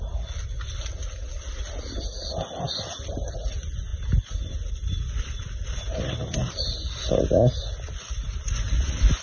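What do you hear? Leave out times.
Bushpigs foraging in dry leaf litter and undergrowth, with a few short grunts and rustles.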